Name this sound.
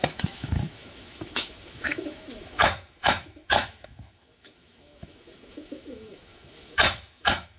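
chopping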